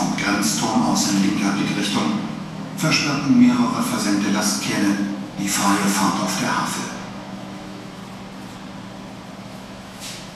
berlin wall of sound-havel grenzturm. j.dickens. 160909